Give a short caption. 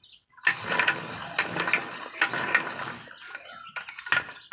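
Irregular metal clicks and clinks from the gears and shafts of a Bajaj auto rickshaw two-stroke engine's gearbox as they are turned and fitted by hand in the open crankcase.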